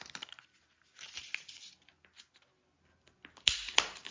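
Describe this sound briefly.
A crinkly wrapper being peeled and torn off a surprise egg: a few short bouts of rustling.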